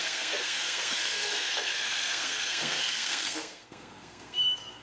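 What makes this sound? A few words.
machine hiss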